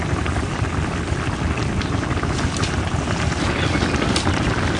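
Fish curry simmering in a large pot, the gravy bubbling with small scattered pops over a steady low rumble.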